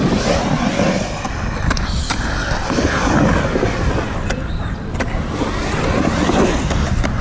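Skateboard wheels rolling on a concrete bowl. The rumble swells and fades several times as the rider carves through the transitions, with a few sharp clicks.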